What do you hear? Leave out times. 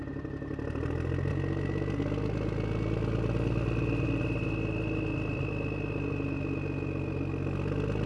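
A vehicle engine running, revving up and easing off several times, with a high whine that rises and falls along with it.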